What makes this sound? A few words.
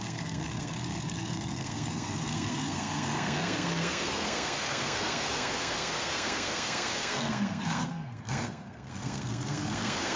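pulling tractor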